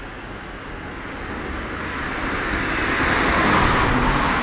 石城復興宮, Dongshi Dist., Taichung City - In front of the temple
In front of the temple, Traffic sound, play basketball, Binaural recordings, Sony PCM D100+ Soundman OKM II